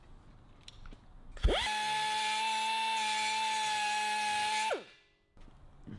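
Dremel rotary tool spinning up about a second in, running at a steady high whine against an aluminium dashboard panel for about three seconds, then winding down with falling pitch.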